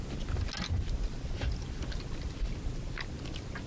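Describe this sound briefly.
Handline fishing line being hauled in hand over hand on a wooden outrigger boat: scattered small clicks and rubbing, with a few soft knocks against the hull, over a steady low background of boat and sea noise.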